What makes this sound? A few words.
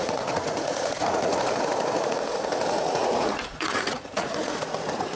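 skateboard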